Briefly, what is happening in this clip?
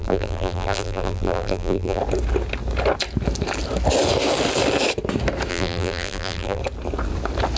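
Kimchi stew ramen noodles being slurped and chewed close to the microphone.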